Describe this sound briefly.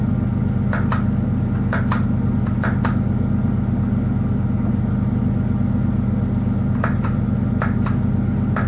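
A steady low hum.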